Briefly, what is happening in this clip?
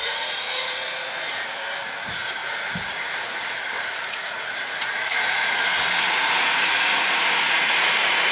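Handheld electric heat gun running.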